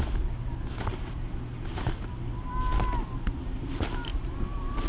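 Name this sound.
footsteps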